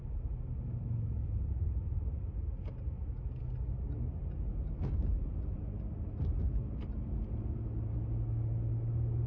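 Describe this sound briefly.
Road and engine noise inside the cabin of a moving car: a steady low rumble.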